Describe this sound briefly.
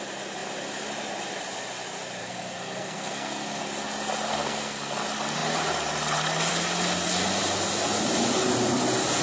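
Off-road 4x4 engine revving hard and unevenly as the vehicle ploughs through deep mud and water, with splashing.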